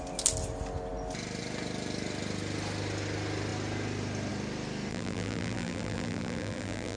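A motor running steadily with a low hum, starting abruptly about one and a half seconds in and cutting off suddenly near the end. Before it come scattered clicks over a faint steady tone.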